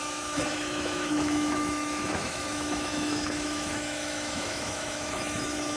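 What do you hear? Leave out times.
Hydraulic power unit of a vertical clothes baler running with a steady hum.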